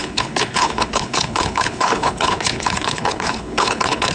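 A thin utensil stirring food colouring into mirror glaze in a plastic cup, clicking and scraping against the cup's sides in quick, even strokes, several a second.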